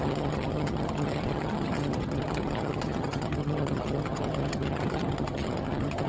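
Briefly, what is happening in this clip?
Steady low rumble of wind and choppy water against a moored floating vessel, with frequent irregular knocks and taps, picked up by a GoPro camera in its housing.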